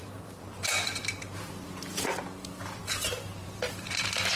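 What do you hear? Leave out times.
Whole hazelnuts in a stainless steel bowl: a few sharp clicks and knocks as they are handled.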